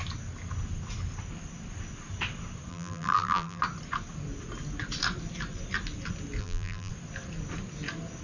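Red fox eating from a dish: irregular crunching and clicking of chewing, loudest in a cluster of sharp crunches about three seconds in.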